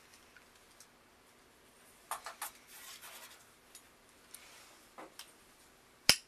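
Handheld training clicker pressed near the end, giving a sharp two-part click (press and release) as the marker signal in clicker training a puppy. Earlier, a few fainter ticks and a short rustle.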